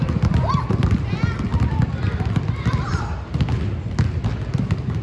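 Many basketballs being dribbled at once on a hardwood gym floor: a dense, irregular patter of overlapping bounces, with children's voices calling over it.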